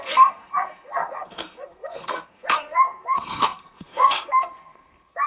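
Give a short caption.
Dogs whining and yipping over and over, short calls that slide up and down in pitch with brief pauses between them.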